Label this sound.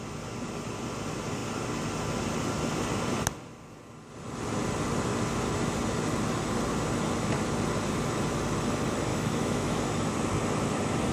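drone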